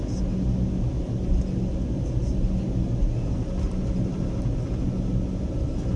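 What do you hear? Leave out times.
Airliner cabin noise while taxiing after landing: a steady low rumble, with the even hum of the jet engines at idle running through it.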